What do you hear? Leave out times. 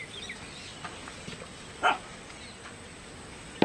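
A cow being hand-milked into a plastic bucket.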